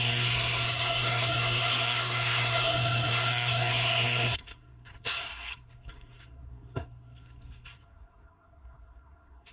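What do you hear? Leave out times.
Table saw blade shaving a square wooden stick round into a dowel inside a box jig.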